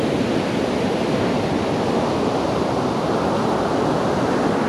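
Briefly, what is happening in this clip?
Ocean surf breaking and washing up a sandy beach, a steady rush of waves.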